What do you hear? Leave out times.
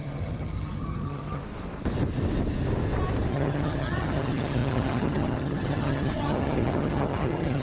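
Motorcycle engine running at road speed with wind buffeting the microphone.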